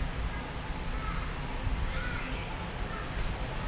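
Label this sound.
birds and cricket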